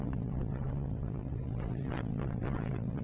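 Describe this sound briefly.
Motorcycle engine running with a steady hum at an even cruising speed, under gusty wind noise on the microphone.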